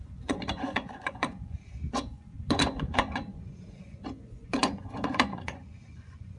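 Adjustable wrench clicking against a Teflon-taped threaded fitting as it is turned in short strokes to tighten it into a gas water heater's gas control valve. The sound comes as several bursts of quick, sharp metallic clicks.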